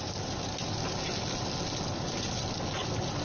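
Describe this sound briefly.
Food sizzling as it fries in a pan, with scattered sharp clicks of a utensil against the pan.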